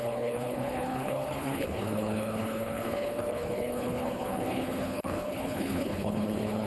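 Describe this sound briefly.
Race car engine heard from inside the cockpit under hard driving. Its note rises and falls through the gears and corners.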